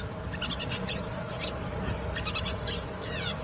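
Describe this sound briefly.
Long-tailed shrike singing: a loose string of short, varied chirps and quick down-slurred notes, over a steady low background rumble.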